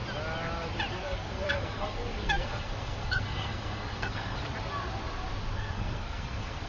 Human and bird families meet and call and response: ducks, swans, Moorhens, herons, men, women, children. Record with Shure VP 88 and Tascam DR-40. For World Listening Day 2020.
Hauts-de-France, France métropolitaine, France, 18 July 2020